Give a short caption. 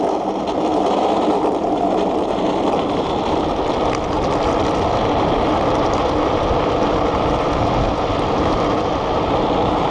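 Unpowered gravity speed trike rolling downhill at speed: a steady, loud roar of its wheels on rough asphalt, mixed with wind rushing over the onboard microphone.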